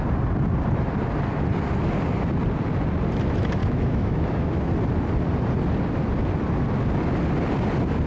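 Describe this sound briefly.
Wind buffeting the microphone of an action camera held outside a moving car, over steady road noise.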